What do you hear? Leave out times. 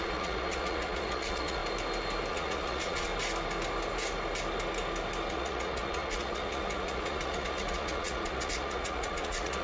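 EMD SD40 locomotive's 16-cylinder two-stroke diesel idling steadily while stopped, with scattered faint clicks over it.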